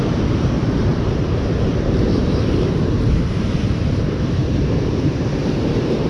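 Wind buffeting the microphone over surf breaking against lava rocks below, a loud, steady rush heaviest in the low end.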